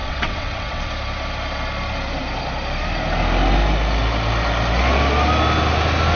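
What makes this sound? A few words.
truck engine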